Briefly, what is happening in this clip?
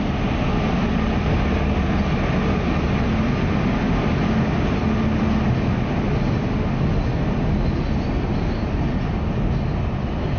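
Jan Shatabdi Express train running on the rails.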